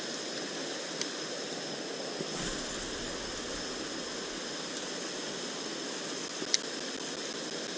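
River water rushing steadily over rocks, with a few faint clicks.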